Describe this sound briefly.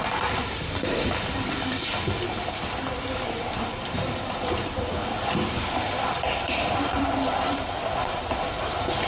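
Hand-cranked plastic meat grinder being turned while it minces raw meat, with a low rasping creak and irregular sharp clicks from the crank and auger.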